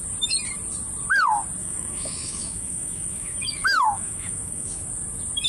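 Birds calling: two clear whistled notes, each rising then falling, about two and a half seconds apart, with short high chirps in between, over a steady high-pitched hiss.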